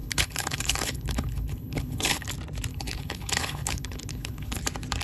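Wrapper of a 2022 Topps Heritage baseball card pack crinkling and tearing as it is pulled open by hand, in a quick, irregular run of crackles.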